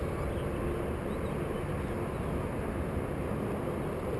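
A steady deep rumbling noise with no distinct events, carrying a faint steady hum.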